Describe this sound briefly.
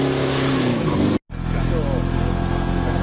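Cars doing burnouts: engines revving hard with tyre squeal and crowd voices.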